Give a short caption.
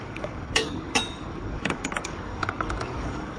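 Fishing pliers and tackle being handled on a kayak.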